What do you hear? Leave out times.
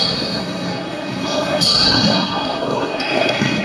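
Basketball game in a gym: a ball bouncing on the hardwood, sneakers squeaking and spectators' voices.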